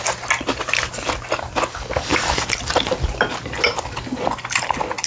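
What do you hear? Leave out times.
Close-miked eating: a person biting and chewing food.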